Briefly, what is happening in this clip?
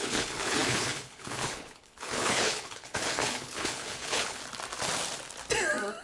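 Gift packaging crinkling and rustling as it is torn open and pulled apart by hand, in uneven bursts with short pauses.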